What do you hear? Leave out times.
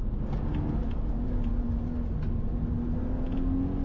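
Subaru BRZ's 2.0-litre flat-four engine heard from inside the cabin while it is driven hard through an autocross course. The engine revs up and down again and again, its pitch rising under throttle and falling off as the driver lifts, over a steady low road and tyre rumble.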